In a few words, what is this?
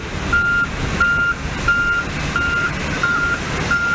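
reversing alarm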